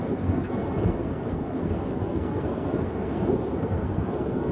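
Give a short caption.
Steady low road rumble inside a moving car's cabin.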